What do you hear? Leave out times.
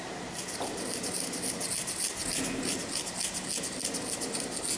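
Long fingernails scratching through hair on a dandruff-flaked scalp: fast runs of fine scratching strokes close to the microphone, heavier for stretches and lighter in between.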